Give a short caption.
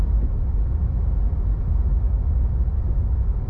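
A car driving on city streets: a steady low rumble of engine and road noise.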